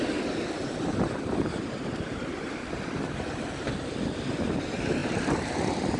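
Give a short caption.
Road traffic: cars passing along the road, their tyre and engine noise swelling and fading several times over a steady background hum.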